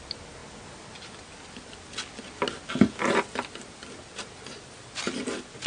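Palette knife scraping, tapping and squishing through a wad of gesso and glaze medium on a work mat as the two are mixed, in scattered short strokes that start about one and a half seconds in, with a few light knocks from the bottles being handled.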